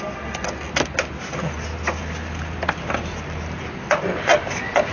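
Scattered clicks and light knocks as a filter removal tool is fitted onto an LPG filter housing, over a low steady hum.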